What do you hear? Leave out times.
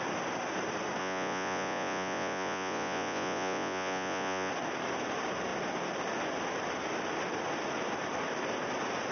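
Steady, even machine noise of a core-filled puffed snack extrusion line running, its electric motors and extruder going at a constant pace with no changes.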